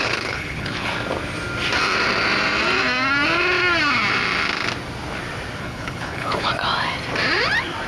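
Breathy whispering close to the microphone, with a drawn-out voice in the middle that rises and falls in pitch.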